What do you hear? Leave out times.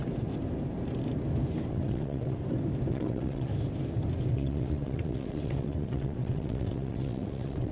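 Car engine running at low speed as the car rolls over a rough dirt forest track, a steady low rumble heard from inside the cabin.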